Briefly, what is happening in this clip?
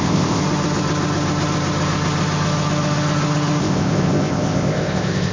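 Tractor engine driving a grain auger, with shelled corn pouring from a semi-trailer's hopper into the auger hopper: a steady low hum under a rushing hiss.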